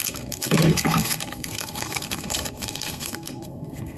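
Foil booster pack wrapper crinkling and tearing open, then trading cards being pulled out and handled, with a louder crackle about half a second in.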